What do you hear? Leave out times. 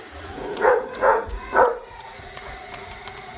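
A dog barking.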